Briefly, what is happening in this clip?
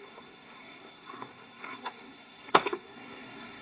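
Soft clicks and taps of wires, a plastic terminal block and a plug being handled.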